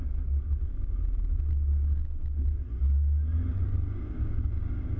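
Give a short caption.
Toyota Hilux Vigo's engine pulling through soft sand, revving up and easing off several times, over a heavy low rumble.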